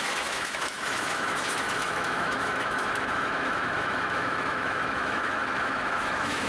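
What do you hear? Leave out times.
CBFI HYF50 plate ice machine running with a steady mechanical hum.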